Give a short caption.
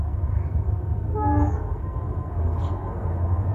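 Low, steady rumble of a passing heavy vehicle.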